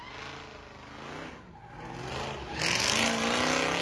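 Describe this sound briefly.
Jeep Grand Cherokee Trackhawk's supercharged V8 revving up and down as the SUV spins donuts, tyres squealing.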